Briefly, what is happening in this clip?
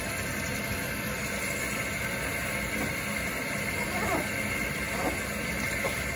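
Bathroom sink faucet running steadily into the basin.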